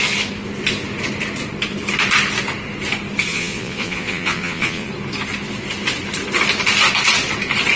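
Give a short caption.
Paper seasoning packets crinkling as they are torn and shaken out over a pot of soup, with a metal spoon scraping and clinking against the pot in between. The sounds come in scattered bursts.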